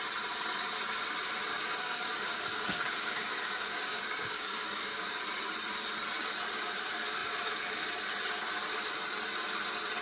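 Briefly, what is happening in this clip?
Mazerustar planetary mixer spinning a metal cup at 1200 rpm, with zirconia grinding beads inside pulverising tablets into fine powder. It makes a steady, loud, high-pitched rushing grind.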